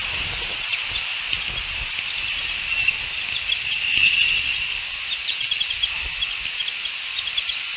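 Quick series of short, high bird chirps from about a second in, busiest in the second half, over a steady high-pitched hiss of outdoor ambience.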